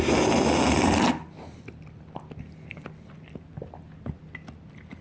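A loud slurp from a bowl of tonkotsu ramen, lasting about a second, followed by faint chewing and small clicks.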